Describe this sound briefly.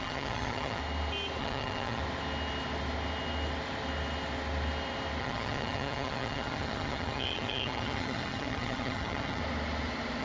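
Heavy diesel engine of a crawler crane running steadily under load with a deep drone.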